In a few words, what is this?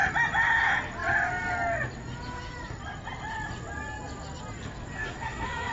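rooster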